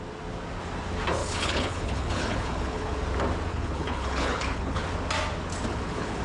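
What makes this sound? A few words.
scrap metal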